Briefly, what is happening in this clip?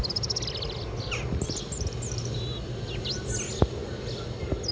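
Small songbirds chirping and singing in short, high phrases, faint over a low background hum, with several sharp clicks.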